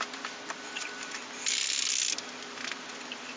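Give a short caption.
Light scratching and tapping of a small hand tool against a corrugated metal roller-shutter door, with a short sharp hiss of air.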